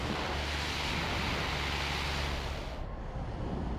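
Loud rushing wind buffeting a skydiver's helmet-camera microphone in freefall after leaving the aircraft. The highest hiss of the rush drops away about three seconds in.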